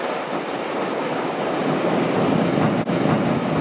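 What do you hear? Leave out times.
Steam-hauled passenger train running, heard from an open carriage window: a steady rumble of wheels on rail that swells as the train passes under a bridge and into a tunnel.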